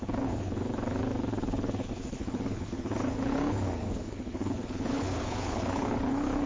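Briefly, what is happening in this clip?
Dirt bike engine running loud under load, its pitch rising and falling as the throttle is opened and eased over a rutted dirt track.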